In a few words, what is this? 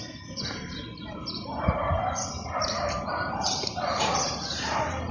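bird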